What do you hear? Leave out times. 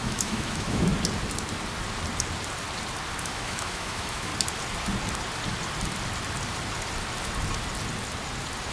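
Steady heavy rain falling.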